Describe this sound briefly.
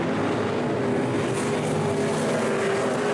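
Several Super Street dirt-track race cars with V8 crate engines running at speed in a pack. Their overlapping engine notes rise and fall steadily as the cars circle the track.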